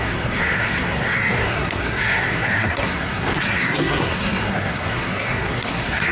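Small metal parts clicking and knocking as a nut and a white aluminium printer plate are handled, the loudest knock about halfway through. A bird calls over and over in the background.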